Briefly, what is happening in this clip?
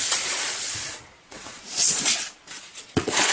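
Crumpled packing paper and newspaper rustling and crinkling as hands dig through a shipping box, with a few short knocks and scrapes of a polystyrene box and a plastic tub.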